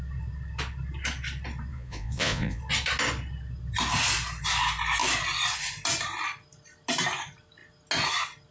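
A metal spoon clinking and scraping against a stainless-steel saucepan as a broth is stirred, in irregular knocks that grow frequent from about two seconds in.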